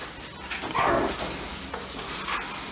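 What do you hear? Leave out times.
Chihuahua puppy giving a few short, high-pitched cries while playfully mouthing and pawing at a person's hand.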